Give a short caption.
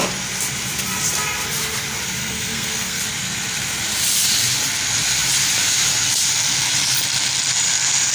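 Battery-powered toy train running across a tiled floor: a steady small-motor whir with its wheels rolling, and a couple of sharp clicks.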